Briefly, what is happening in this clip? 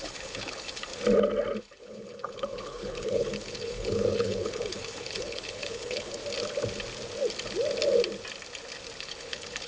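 Muffled water noise heard through an underwater camera on a speargun.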